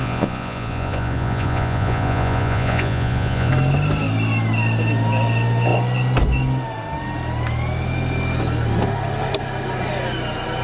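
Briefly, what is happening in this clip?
Electric front-bumper winch on an off-road Suzuki Jimny whining under load as it reels in its cable and drags the vehicle forward through the mud, with the engine running underneath. The winch's whine wavers up and down in pitch as the pull changes.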